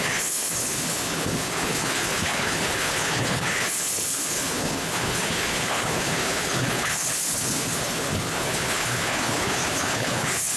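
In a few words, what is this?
packaging machine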